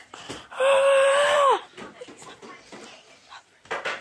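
A person's voice giving one held, high-pitched cry about a second long, falling in pitch as it ends, with light shuffling and handling noise around it.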